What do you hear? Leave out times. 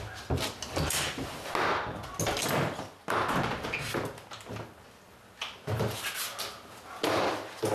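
Irregular thumps, knocks and scrapes of a plastic folding table and stacked storage containers being carried and loaded into an SUV's open cargo area.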